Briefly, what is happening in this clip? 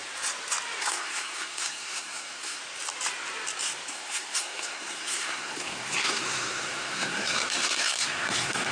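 Light ticks and rustles of kale seeds rubbed from the fingers and dropping onto a plastic seedling tray.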